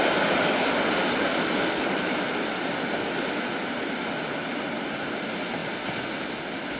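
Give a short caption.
PKP Intercity passenger train, an electric locomotive hauling coaches, running past.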